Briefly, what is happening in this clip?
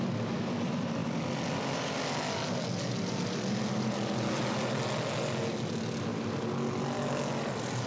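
A pack of classic-bodied dirt-track race cars running at racing speed, a continuous engine drone whose pitch swells and bends several times as cars pass.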